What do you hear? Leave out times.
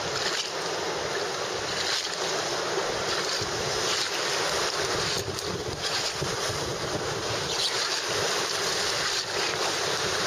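Whitewater of a river rapid rushing past an inflatable raft, with wind buffeting the microphone.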